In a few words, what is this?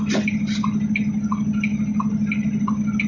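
indicator flasher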